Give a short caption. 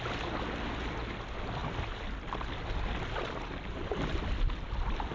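Motor-driven kayak crossing open water: water rushing and slapping against the hull, with wind buffeting the microphone.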